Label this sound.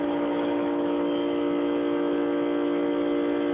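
electrical hum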